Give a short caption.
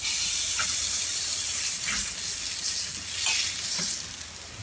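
Banana-oat pancake batter sizzling as it is ladled into a hot, lightly oiled nonstick frying pan.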